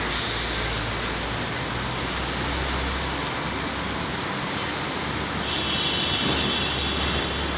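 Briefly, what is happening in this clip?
Busy city street traffic: vehicle engines running with a steady road rumble.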